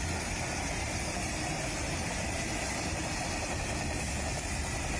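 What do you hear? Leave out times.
Freight train of open-top wagons rolling past close by.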